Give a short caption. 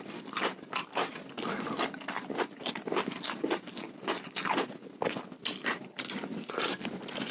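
Close-miked eating sounds of a man chewing mouthfuls of chicken, rice and raw vegetables: many short crunches and wet mouth clicks.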